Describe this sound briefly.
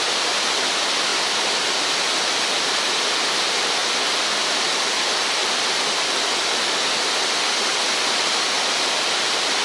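Steady rushing of a waterfall cascading down stepped rock ledges into a pool.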